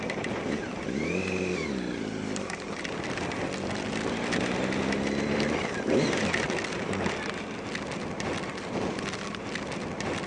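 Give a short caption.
Motorcycle engine at low speed.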